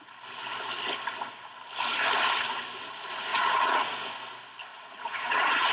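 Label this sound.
sea waves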